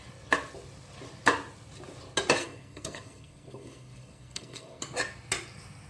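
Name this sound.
spatula stirring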